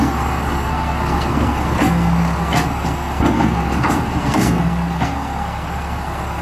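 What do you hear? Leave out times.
Case 580 Super L backhoe loader's diesel engine running steadily while the loader arm and bucket are worked.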